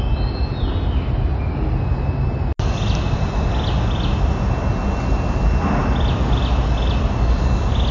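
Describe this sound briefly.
Outdoor woodland ambience: a bird calling in short, high, repeated notes over a faint steady insect drone and a low rumble.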